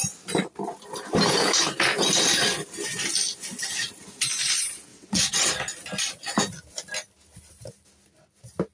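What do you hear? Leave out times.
Cardboard box flaps and plastic wrapping rustling and crinkling as a miniature stainless-steel toy kitchen set is unpacked, with scattered light clinks and taps of the small steel cups, pots and spoons being handled and set down.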